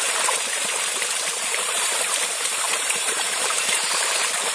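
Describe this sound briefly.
Small, shallow forest stream running over stones and leaf litter: a steady babble of flowing water.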